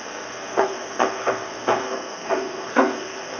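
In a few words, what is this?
hiss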